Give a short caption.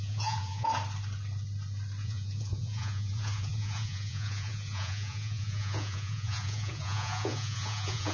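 Vermicelli upma.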